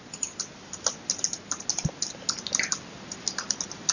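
Computer keyboard being typed on, a quick irregular run of key clicks that starts about a third of a second in, with one heavier thump about halfway through.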